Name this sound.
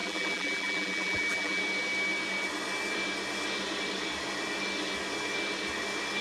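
vacuum cleaner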